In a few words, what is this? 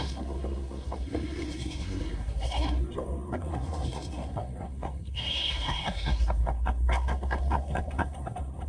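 goat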